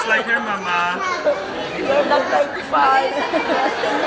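Several people chatting over one another, the hubbub of a group conversation in a large room.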